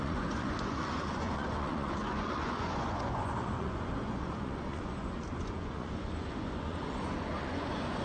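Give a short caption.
Steady road traffic noise from cars passing along a busy street.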